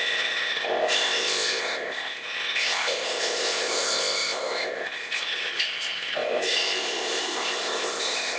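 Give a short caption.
KEYANG electric circular saw running and cutting through whole carp, fish and bone, in repeated passes.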